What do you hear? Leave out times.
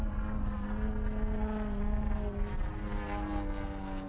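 Twin-cylinder two-stroke gas engine with tuned pipes (a DA 120) driving the propeller of a 140-inch RC Bushmaster in flight.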